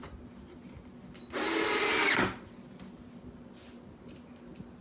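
Cordless drill driving a screw through a wooden bed slat into the side rail, running for about a second in the middle, its pitch dropping as it stops.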